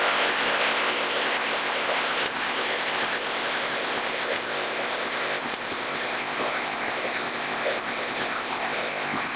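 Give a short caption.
Steady rush of water from a small mountain waterfall and rocky stream.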